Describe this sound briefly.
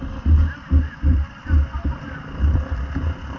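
Uneven low rumbling and thumping from ATVs in deep muddy water, with a few sharp knocks and splashes.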